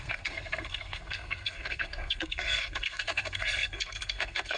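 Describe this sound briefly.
Noodles slurped and chewed.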